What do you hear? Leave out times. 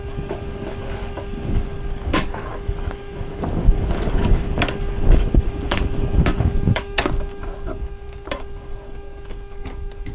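Scattered clicks and knocks of a tabletop ironing board and a small craft iron being set down and arranged on a table.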